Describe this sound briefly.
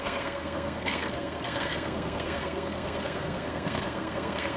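Mini excavator's engine idling steadily.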